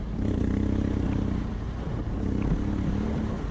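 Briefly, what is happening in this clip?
BMW F800GS parallel-twin engine running while riding, its note coming and going, mixed with heavy wind buffeting on the microphone.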